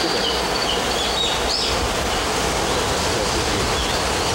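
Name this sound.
bird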